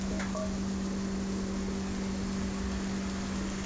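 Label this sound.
frying food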